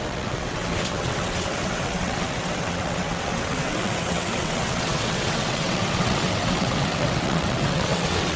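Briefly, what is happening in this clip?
Steady rush of a mountain creek's flowing water.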